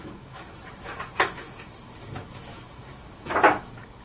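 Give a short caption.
A paper wall calendar with washi-tape corners being peeled off the wall and handled: a few short crackles of paper and tape.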